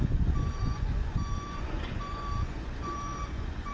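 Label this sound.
reversing beeper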